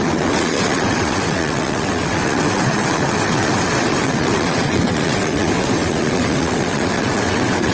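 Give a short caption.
Rough storm surf breaking against a low concrete jetty and washing across it, with seawater spilling into a hole in the broken concrete.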